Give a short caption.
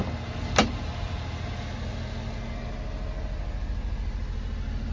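Honda Acty truck's small three-cylinder engine idling.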